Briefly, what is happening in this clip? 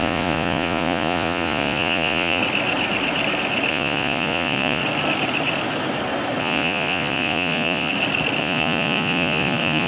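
Metal lathe running while a carbide insert tool turns a hard steel shaft, a steady machining noise.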